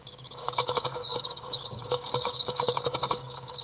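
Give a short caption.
Young common swift flapping its wings inside a wooden nest box, its wing feathers rustling and brushing against the nest and walls in four bursts.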